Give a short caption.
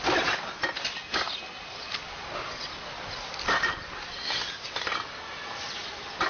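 Sharp, irregular knocks of broken red clay bricks against a concrete bench as they are handled and struck, over steady background noise.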